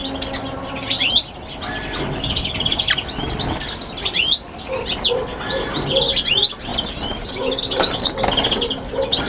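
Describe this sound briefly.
Many small caged birds chirping and calling at once: a constant chatter of short, overlapping chirps and quick whistled glides.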